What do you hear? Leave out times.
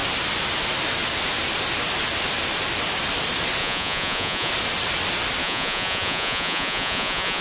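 Loud, steady white-noise static, a hiss heaviest in the treble, that never changes: raw computer data from a video file read back from a Mini DV tape as though it were sound.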